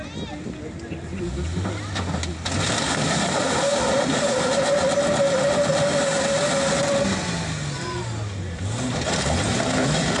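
Lifted Jeep's engine revving hard under load as it climbs onto a car, with a steady high whine in the loudest stretch; the revs drop off near the end, then climb again.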